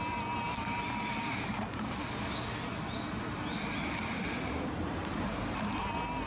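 Outdoor park ambience: a faint, steady high hum that stops about a second in and returns near the end, with a few faint bird chirps.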